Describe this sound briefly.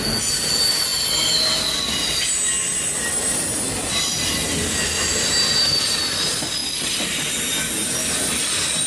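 Freight train's wheels squealing as the cars grind through a curve. Several high-pitched squeals come and go and shift in pitch over the steady rumble and clatter of the passing cars.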